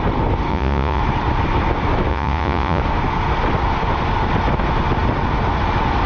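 Royal Enfield motorcycle cruising steadily at highway speed: a constant engine drone mixed with wind rush on the rider's camera microphone.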